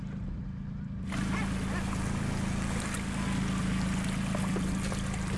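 A small fishing boat's engine running steadily under way. About a second in, a loud rush of wind and water noise comes in over it and the engine gets louder.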